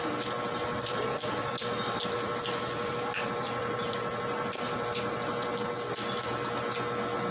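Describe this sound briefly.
Close wet mouth sounds of eating lemon: irregular lip smacks, sucking and squishy chewing of the lemon pulp, over a faint steady hum.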